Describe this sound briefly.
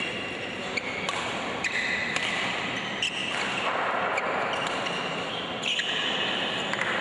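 Badminton rally.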